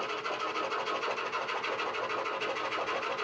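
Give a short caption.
DeWalt scroll saw running at a slow speed, its thin puzzle blade cutting through a taped packet of marquetry veneer with a fast, even pulse of strokes.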